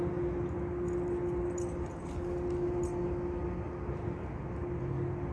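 Distant foghorn holding one long, steady low note over a low background rumble.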